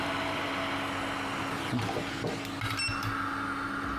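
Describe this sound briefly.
Hot-air rework gun blowing a steady hum and hiss while reflowing a BGA chip set in flux.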